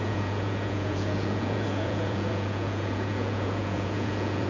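Steady low mechanical hum with a fainter even hiss over it, from machinery in a telescope dome.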